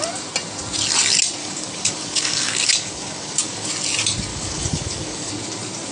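A kitchen knife cutting through soft set colostrum-milk barfi in a steel plate, the blade scraping along the metal in a few short strokes, with sharp ticks as it touches the plate.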